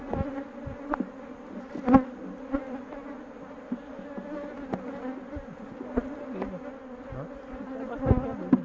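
Honeybees buzzing steadily around an open wooden hive, with a few sharp knocks of wooden frames and a hive tool against the box, the loudest about one and a half seconds in.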